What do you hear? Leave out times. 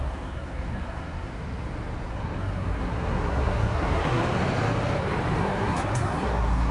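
Road traffic passing.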